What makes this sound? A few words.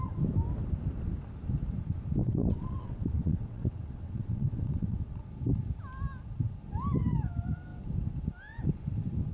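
footsteps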